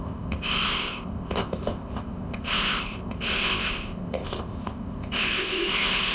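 Electric toothbrush scrubbing coloured cocoa butter into the cavities of a plastic chocolate mold, in three bursts of bristle scrubbing over a steady low hum.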